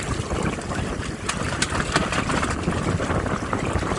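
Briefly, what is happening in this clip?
Wind buffeting the microphone and water rushing along the hulls of a Windrider 17 trimaran under sail, a steady rushing noise with no breaks.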